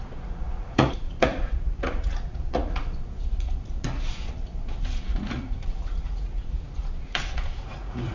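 A spoon clicking and scraping against a bowl as food is eaten, with small wet squishing sounds: a handful of sharp clicks spaced irregularly, over a steady low hum.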